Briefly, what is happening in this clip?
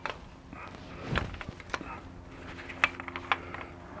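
Scattered small clicks and metallic taps as a clutch slave cylinder is worked up into place on a ZF 5-speed manual transmission's bellhousing, hardware knocking against the aluminium case, over a steady low hum.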